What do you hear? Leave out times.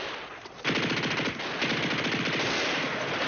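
Machine-gun fire in long bursts with brief lulls between them.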